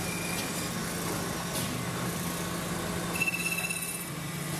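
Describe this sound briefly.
Temple edge cutting machine trimming the edges of metal eyeglass temples, running with a steady hum amid factory machine noise.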